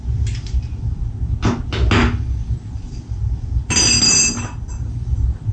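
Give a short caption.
1/2-inch copper pipe being cut with a tubing cutter.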